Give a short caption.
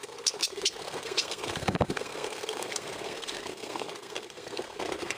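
Budgerigars chirping and chattering.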